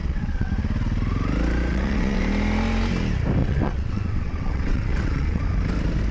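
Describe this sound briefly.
Honda CRF trail bike's single-cylinder four-stroke engine ridden hard, its pitch rising and falling again and again as it revs up and shifts, with steady wind noise on the microphone.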